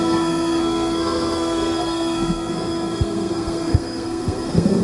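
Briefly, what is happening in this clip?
Electric drive of a 1/72-scale radio-controlled Kilo-class model submarine running, heard underwater as a muffled, steady mechanical whine.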